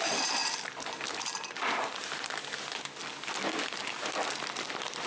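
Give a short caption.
Dried red kidney beans poured from a plastic bag into a glass bowl: a dense rattling patter of beans hitting the glass and each other, with some crinkling of the bag.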